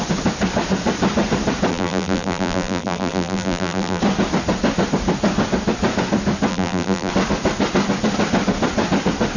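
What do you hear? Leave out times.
BR Standard Class 7 'Britannia' Pacific 70013's two-cylinder steam engine working hard, its exhaust beating quickly and evenly.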